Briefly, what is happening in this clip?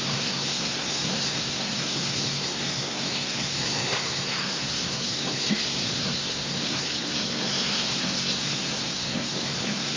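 Hot oil sizzling steadily in a frying pan around pieces of fried chicken, with a few faint clicks as a spatula works in the pan.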